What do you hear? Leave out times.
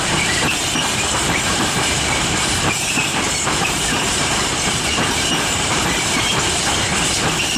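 Freight wagons, InnoWaggon flats carrying Innofreight RockTainer ORE containers, rolling steadily past, with the wheels clicking over the rail joints.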